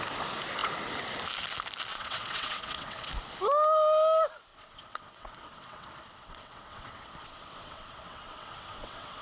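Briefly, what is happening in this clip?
Havasu Falls pouring into its plunge pool, a loud steady rush and splash of water close to the microphone at water level.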